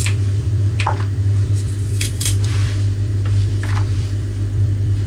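A small kitchen knife cutting through the root ends of watercress stems: about five short, separate snips over a steady low hum.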